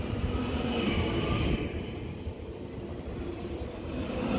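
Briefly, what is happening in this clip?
České dráhy class 641 electric multiple unit, two coupled sets, running past along a station platform: a steady rail rumble with whining tones that rise and fall.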